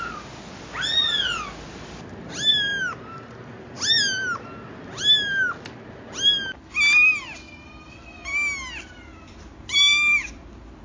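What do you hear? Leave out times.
Kittens meowing over and over, high-pitched short mews that rise and fall in pitch.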